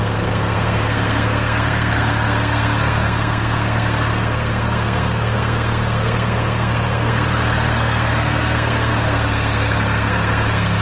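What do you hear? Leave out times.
Fiat Someca 500 tractor engine running while ploughing, with its speed changing.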